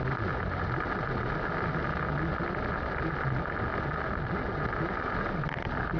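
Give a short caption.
Heavy rain beating on a car's roof and windshield, together with steady tyre and road noise on the wet road, heard from inside the moving car.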